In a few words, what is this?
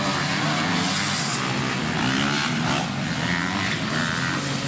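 dirt bikes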